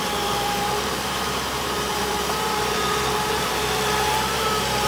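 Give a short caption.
Kubota M6040 SU tractor's diesel engine running steadily under load while it pulls a rotary tiller through flooded paddy mud.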